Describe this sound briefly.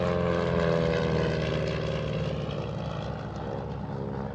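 Single-engine propeller plane making a pass overhead.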